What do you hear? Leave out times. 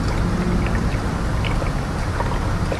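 Water poured from a plastic jug into the water tank of a Philips PerfectCare Aqua steam generator iron, with faint trickling and splashing, over a steady low hum.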